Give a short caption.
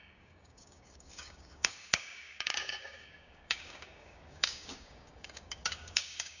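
Ball-peen hammer striking a steel knife blade on the anvil: separate blows with a short metallic ring, irregularly spaced.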